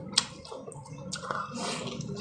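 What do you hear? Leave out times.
Close-up chewing of a person eating chicken and rice with his hands, full of irregular wet mouth clicks and lip smacks.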